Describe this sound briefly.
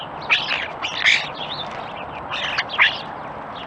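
A flock of European starlings calling: a continuous run of short, overlapping calls.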